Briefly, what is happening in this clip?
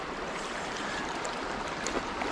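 Steady rush of flowing river water, with a few faint scattered ticks over it.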